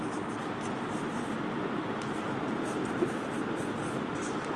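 Chalk scratching on a chalkboard in many short strokes as words are written, with one sharper tap about three seconds in, over faint room hiss.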